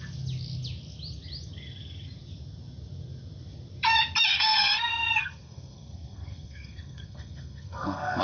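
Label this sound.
rooster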